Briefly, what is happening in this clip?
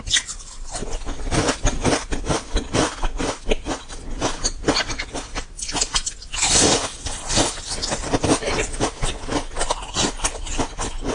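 Someone biting and chewing a crisp waffle-patterned biscuit: continuous crackly crunching with many small cracks.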